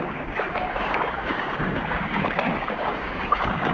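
Seawater sloshing and splashing right at a waterproof action camera held at the surface by a swimmer, a steady crackle of small splashes and bubbles.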